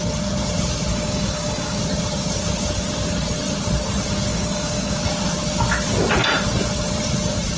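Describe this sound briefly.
Cube steaks sizzling as they brown in a skillet, with a fork and utensils clicking and knocking against the pan.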